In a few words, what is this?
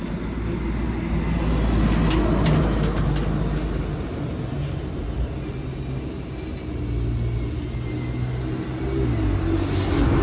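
van engine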